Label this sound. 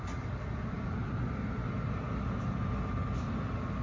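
air blower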